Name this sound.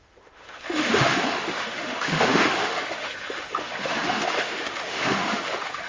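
lapping water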